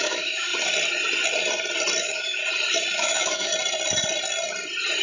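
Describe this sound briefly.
Electric hand mixer running steadily with a constant whine, its beaters whipping instant coffee, sugar and water in a glass bowl to make it fluffy.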